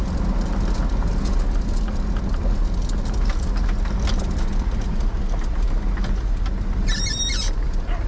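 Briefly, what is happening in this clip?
A few knocks and thumps.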